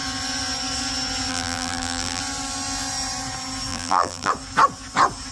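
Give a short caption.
A small quadcopter drone hovers with a steady whining hum of its propellers. A dog barks at it in two short runs of quick barks.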